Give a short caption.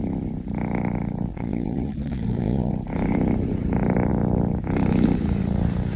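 Domestic cat purring steadily while being stroked, the purr swelling and easing in regular waves with each breath.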